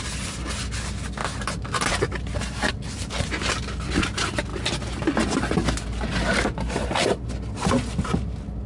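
Cardboard mailer box being opened by hand and a figure in a hard plastic protector case pulled out and handled: irregular rustling, scraping and sharp clicks of cardboard and plastic.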